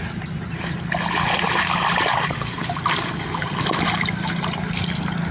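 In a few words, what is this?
water splash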